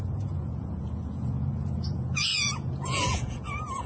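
A cat meowing twice in short calls, over a low steady hum.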